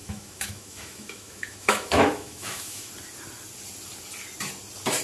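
A steel spoon stirring curd salad in a stainless steel bowl, clinking against the bowl in scattered sharp taps. The loudest pair comes about one and a half seconds in, and a couple more come near the end.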